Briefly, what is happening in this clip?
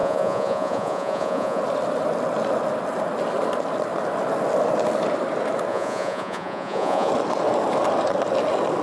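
Skateboard wheels rolling over concrete: a steady rumble broken now and then by sharp clacks.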